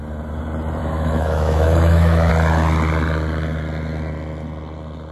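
Edra Super Petrel 100's Rotax 912S engine and three-bladed pusher propeller flying past: a steady drone that grows louder, peaks about halfway through, then drops in pitch and fades away.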